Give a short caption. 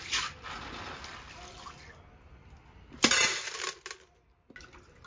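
Kitchen tap running into a steel sink over dried white beans, with several sharp clinks and knocks of the beans and a steel pot being handled.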